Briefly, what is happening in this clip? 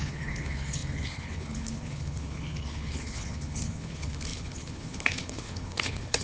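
Sparse light clicks and taps of a metal fork against the noodle cup and a ceramic plate as cooked instant noodles are tipped out, over a low steady hum.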